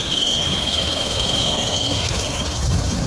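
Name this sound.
model steam locomotive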